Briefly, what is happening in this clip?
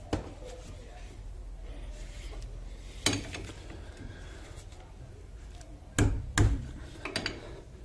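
A few sharp metallic clicks and knocks from a hand tool working the bolts of a Renault Logan's front brake caliper, over a faint low hum.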